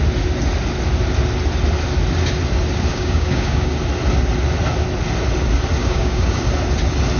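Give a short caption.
Railcars of a passing train rolling by: a steady low rumble with a steady ringing wheel tone, scattered clicks from the wheels over the rails and a few brief high squeals.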